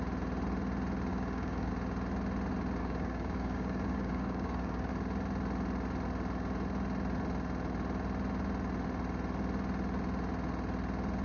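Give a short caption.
Gorenje UseLogic front-loading washing machine on its spin-only programme: drum and motor running with a steady mechanical hum.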